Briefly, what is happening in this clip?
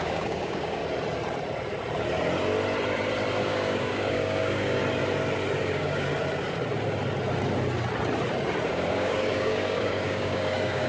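An off-road vehicle's engine running under load on a rough dirt trail, its revs rising and easing off several times as it is driven over the bumps.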